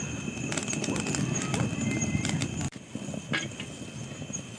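Wood fire crackling in a clay chulha, with scattered small pops, over steady cricket chirping in the background.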